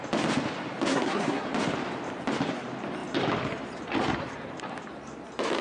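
Aerial firework shells bursting in quick succession: about eight sharp bangs, each trailing off in a rumble and crackle, with a longer pause before the last bang near the end.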